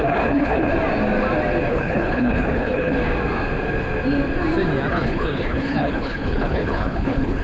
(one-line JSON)
{"title": "Shuanglian Station, Taipei - Walking in the Station", "date": "2014-04-27 11:33:00", "description": "Walking into the Station\nSony PCM D50+ Soundman OKM II", "latitude": "25.06", "longitude": "121.52", "timezone": "Asia/Taipei"}